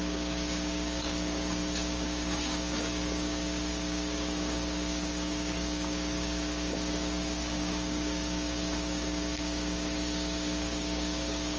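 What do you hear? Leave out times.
Steady electrical mains hum over a constant hiss, with a few faint, scattered clicks.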